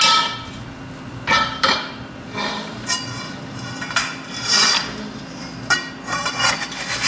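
A steel bracket and steel electrical conduit tubes knocking together as they are fitted: about a dozen sharp metallic clanks at uneven intervals, each ringing briefly.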